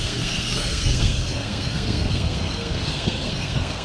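City street traffic: cars driving past on the road beside the footpath, a steady wash of engine and tyre noise.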